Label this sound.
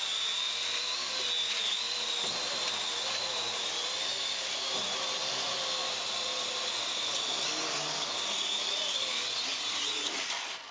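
quadcopter drone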